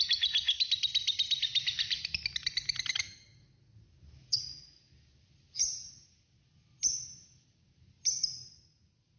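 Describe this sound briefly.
Lovebird's long 'ngekek' chatter, a rapid, unbroken high trill.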